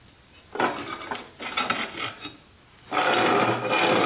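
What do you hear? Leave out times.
Steel plates being shifted and scraped against each other on a workbench.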